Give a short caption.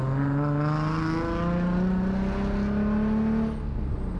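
Nissan 350Z's V6 engine heard from inside the cabin, accelerating through the gears.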